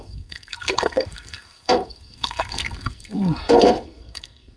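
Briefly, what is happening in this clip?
Wet splashing and squelching of a hand pulling freshwater mussels out of waterlogged mud beside shallow water.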